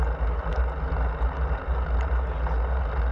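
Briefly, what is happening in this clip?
Wind buffeting the microphone of a bicycle-mounted camera while riding, a steady low rumble, over the hiss of tyres on wet asphalt, with scattered small clicks.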